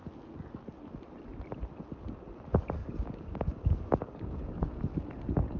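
Muffled low rumble of moving water recorded with the camera held underwater, broken from about two and a half seconds in by a run of sharp knocks and clicks.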